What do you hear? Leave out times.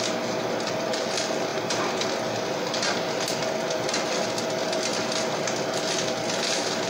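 Fried rice being stir-fried in a wok: a steady sizzle, with a spatula scraping and knocking against the pan at irregular moments.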